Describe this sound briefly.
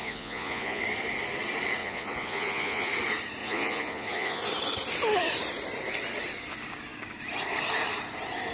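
A 1/10-scale Tamiya TL01 rally car with an Inix 10T brushless motor driving on loose gravel. Its high motor whine rises and falls over and over with the throttle, over the hiss of tyres and gravel being sprayed.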